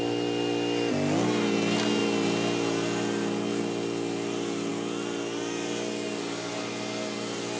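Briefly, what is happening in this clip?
Commercial walk-behind lawn mower engine running steadily at mowing speed.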